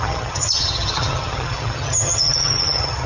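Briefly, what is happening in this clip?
Small birds singing.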